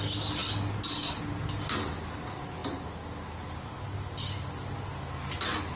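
Metal cooking utensils, a slotted ladle and a spatula, scraping and clinking against a stainless steel bowl and a wok in a series of short strokes, the first two the loudest.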